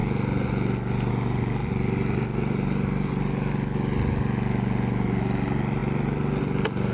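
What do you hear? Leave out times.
Walk-behind petrol rotary lawn mower, its small engine running steadily at constant speed while cutting dry grass.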